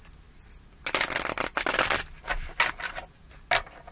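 A tarot deck being shuffled by hand: a run of rustling card noise, densest from about a second in to just past two seconds, then a couple of single rustles near the end.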